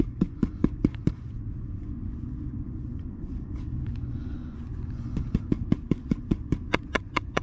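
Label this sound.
gold pan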